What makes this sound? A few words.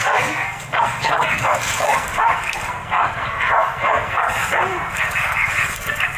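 dog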